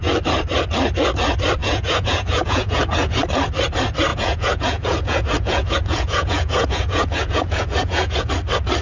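Bahco Laplander folding saw cutting through a branch a little over an inch thick in quick, even back-and-forth strokes, the blade cutting on both the push and the pull.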